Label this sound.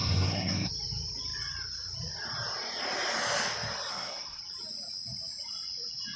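outdoor ambience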